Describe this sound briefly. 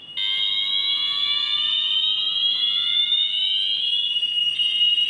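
Multitone fire alarm sounders going off under test.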